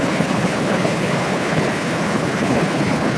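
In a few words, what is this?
ocean waves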